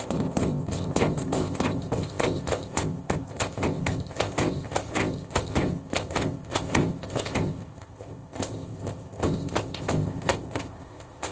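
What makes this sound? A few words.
drill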